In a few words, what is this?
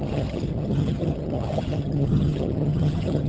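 wind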